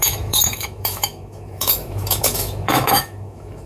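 Cutlery clinking and scraping against a ceramic plate and bowl during a meal of rice and adobo: a string of short, sharp clinks, the loudest cluster about three seconds in.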